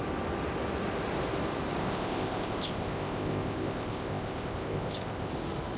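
A steady rushing noise, with a few faint, short high chirps.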